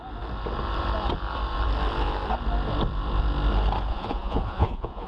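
Hydraulic rescue-tool power unit running steadily, with a few sharp knocks.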